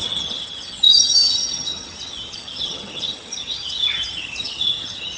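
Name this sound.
songbird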